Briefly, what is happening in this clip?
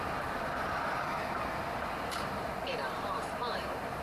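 Lorry cab interior on the move: steady engine and road noise.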